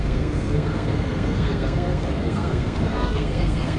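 Steady low rumble of a Circle Line C830C metro train standing at a station with its doors open, with faint voices of people in the background.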